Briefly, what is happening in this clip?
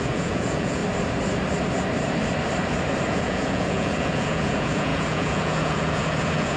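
Four-engine Airbus A340-600 jet engines running at low taxi power: a steady jet rumble and whine with a low hum.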